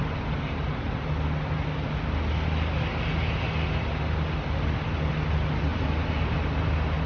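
Steady outdoor background noise: a low, even drone under a constant hiss.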